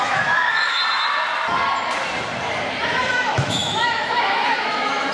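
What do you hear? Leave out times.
Volleyball rally in a gymnasium: the ball is struck sharply several times amid the shouts and calls of players and spectators, echoing in the hall.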